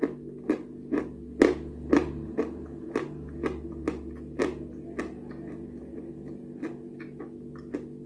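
Crunching bites and chewing of a dry lump of edible chalk close to the microphone: crisp crunches about two a second, growing fainter and sparser in the second half.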